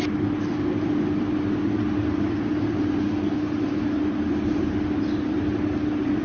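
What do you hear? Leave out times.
A steady low hum with one constant tone over a background hiss.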